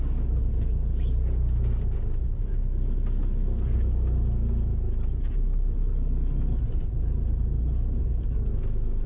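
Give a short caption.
Volkswagen van's engine running, heard from inside the cab as a loud, steady low rumble while the van moves slowly.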